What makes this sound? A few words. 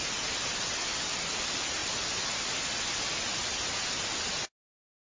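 static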